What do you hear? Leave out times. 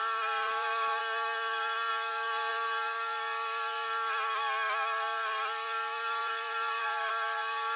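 Scag walk-behind commercial mower's engine running steadily as it cuts through thick, matted grass.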